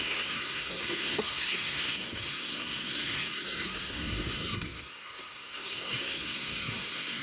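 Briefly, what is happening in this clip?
A power tool running steadily with a hissing whine.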